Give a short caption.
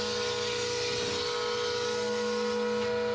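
Table-mounted router with a spiral flush-trim bit running at a steady high pitch, cutting out the inside of a speaker adapter ring as the bit's bearing rides a template.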